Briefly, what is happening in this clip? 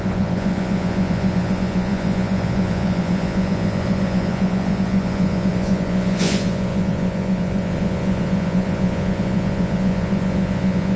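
Low steady hum of an EMU3000 electric multiple unit standing at the platform with its doors open, its onboard equipment running.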